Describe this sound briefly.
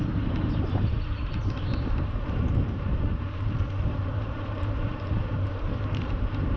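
Steady low rumble of wind on the microphone over outdoor background noise.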